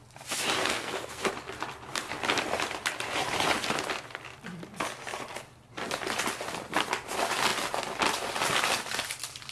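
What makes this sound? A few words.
crinkling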